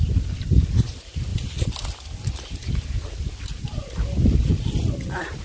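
Close-up chewing and mouth noises of a person eating fresh cherries, mixed with low, uneven rumbling from the phone being handled and brushing against leaves.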